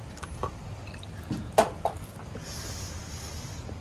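A person chewing a mouthful of pizza close to the microphone: faint soft mouth sounds with a few small clicks, one sharper click a little under two seconds in.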